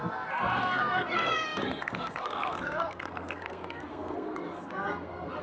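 Children shouting and calling out while playing football, loudest about half a second in. Around the middle comes a quick string of short, sharp clicks.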